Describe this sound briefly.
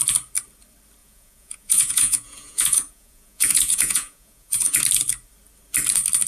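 Typing on a computer keyboard: bursts of quick keystrokes broken by short pauses.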